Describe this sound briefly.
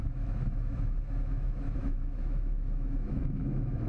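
Unpowered soapbox cart rolling fast on its small wheels down a rough asphalt lane: a loud, steady rumble with rattling from the chassis.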